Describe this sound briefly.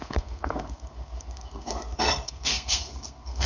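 A mother cat nursing her kittens.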